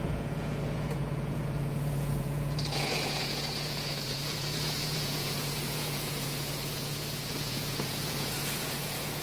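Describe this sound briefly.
Small engine of a compact tracked loader idling steadily under gravel being shoveled into a drain trench.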